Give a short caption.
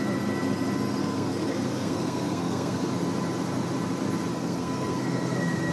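Helicopter engine and rotor noise heard from inside the cabin in flight: a steady, loud drone with a thin, high whine held over it.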